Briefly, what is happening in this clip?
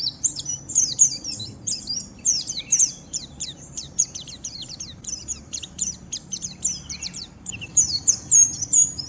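White-eye (pleci) giving the rough, rapid 'ngeriwik' twitter.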